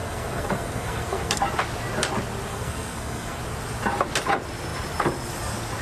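Engine running with a steady low rumble, with sharp knocks and clicks scattered through, several of them close together about three and a half to four and a half seconds in.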